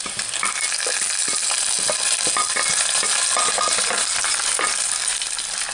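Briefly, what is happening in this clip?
Hot oil tempering (mustard seeds, shallots, dried red chillies, curry leaves) scraped with a wooden spatula from a non-stick pan into a pot of green gram curry. A run of sharp scraping clicks comes first.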